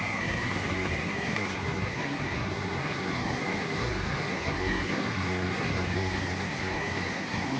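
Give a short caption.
Rice combine harvester running steadily as it cuts and threshes standing rice: a constant engine drone with a steady high whine over it.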